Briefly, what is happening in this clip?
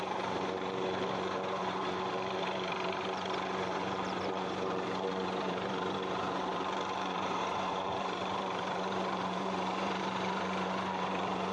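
Search-and-rescue helicopter hovering: a steady sound of engines and rotors with a constant hum.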